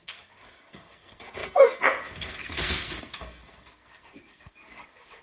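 A dog gives one short bark about one and a half seconds in, followed by about a second of rustling noise.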